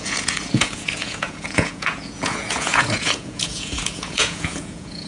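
Paper rustling and crinkling with scattered light taps and clicks as planner pages and a sticker sheet are handled, with one sharper click about four and a half seconds in.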